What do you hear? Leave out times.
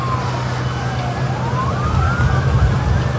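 Several faint emergency-vehicle sirens wailing together, their rising and falling tones overlapping, over a steady low hum.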